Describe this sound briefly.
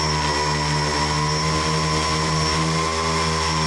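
Electric motors and propellers of an FPV tricopter in flight, a loud steady drone of several pitches that waver slightly as the throttle changes.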